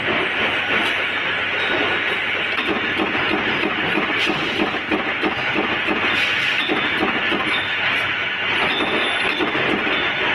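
Mechanical flywheel power press running and stamping rings out of metal strip, a rapid even clatter of about four to five strokes a second over a steady machine din.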